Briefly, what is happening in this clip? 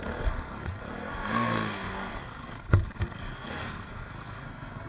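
Honda CRF four-stroke single-cylinder dirt bike engine running, revved up and down in several blips. Clattering knocks throughout, with one sharp knock late on.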